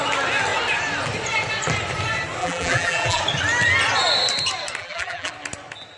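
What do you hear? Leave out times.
Basketball being bounced and played on a hardwood gym floor, with indistinct players' and spectators' voices echoing through a large hall. Several brief high-pitched squeaks come and go throughout.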